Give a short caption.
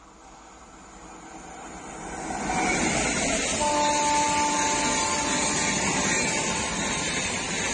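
Rajdhani Express, a WAP-7 electric locomotive and LHB coaches, running through at about 130 km/h. A rush builds as it approaches.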